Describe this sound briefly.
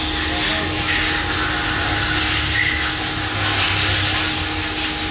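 CNC milling machine running with a steady electric hum.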